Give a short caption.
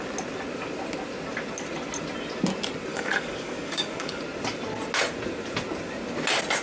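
A metal spoon clinking and scraping against a pot and a ceramic dinner plate as food is spooned onto the plate: scattered light clinks.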